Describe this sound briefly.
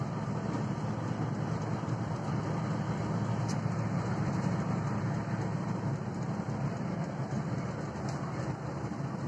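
Steady drone of an intercity coach bus heard from inside its cabin while driving at speed: engine and road noise together.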